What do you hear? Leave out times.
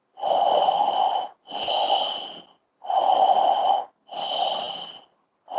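A man breathing deeply and forcefully through a wide-open mouth as a breathing exercise.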